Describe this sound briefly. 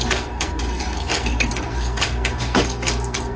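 Quarters clinking and dropping in a coin pusher arcade machine, a dense run of small metallic clicks.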